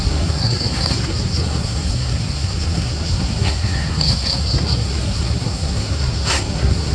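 Forest ambience: a low steady rumble under a faint, steady high insect drone, with two quick runs of about four high chirps, one about half a second in and one about four seconds in. Faint clicks and rustles come from a monkey walking on dry leaf litter.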